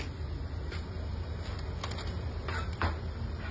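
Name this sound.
plastic trays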